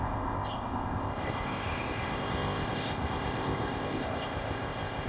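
A small motorcycle engine running with a low rumble. About a second in, a high-pitched whine starts suddenly, rises quickly and then holds steady. A few faint bird chirps.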